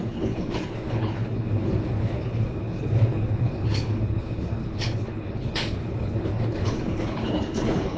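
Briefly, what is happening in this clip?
Tram running along the track: a steady low running hum, with sharp clicks and knocks from the wheels over the rail, and faint high-pitched tones above.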